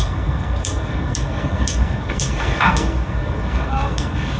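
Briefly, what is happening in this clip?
Kitchen utensils and dishes clinking and knocking during food preparation.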